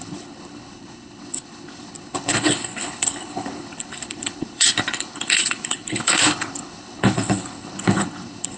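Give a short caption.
Irregular clicks, taps and knocks from hands handling a small model steam engine on its wooden base and other items on a workbench.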